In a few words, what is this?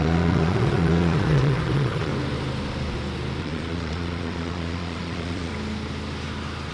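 vehicle engine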